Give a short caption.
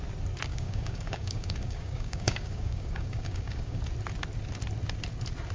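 Wood log fire burning in a fireplace: a steady low rumble of flames under constant small crackles, with a few sharper pops scattered through.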